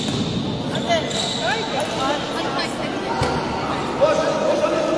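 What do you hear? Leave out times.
A basketball bouncing on a gym floor during play, with players and spectators calling out over it, echoing in a large sports hall.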